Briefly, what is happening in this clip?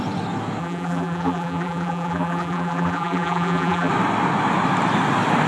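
Road traffic: a car and a truck drive past on the street.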